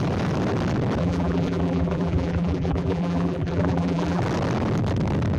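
Loud, steady wind buffeting the microphone on a moving Yamaha Mio scooter, with the scooter's engine running beneath it.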